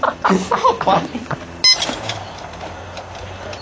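A person laughing for the first second and a half, then a single sharp click with a brief high tone at about the middle, followed by a quiet low hum.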